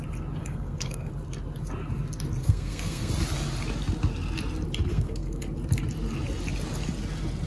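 Pomeranian puppy licking and mouthing a person's fingers: irregular small mouth clicks and smacks, with a few sharper clicks about two and a half, three and a half and five and a half seconds in.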